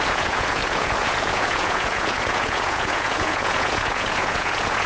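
A studio audience applauding, with many hands clapping at a steady level.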